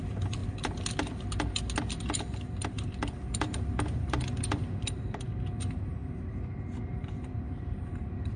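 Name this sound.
hand tools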